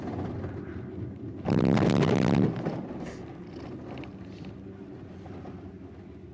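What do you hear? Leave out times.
Inside a moving gondola-lift cabin: a steady low hum from the running haul rope.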